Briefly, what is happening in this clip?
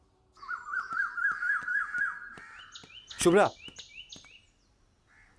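Birds calling: a repeated warbling call.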